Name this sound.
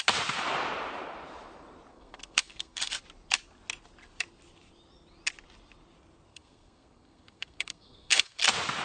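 shotgun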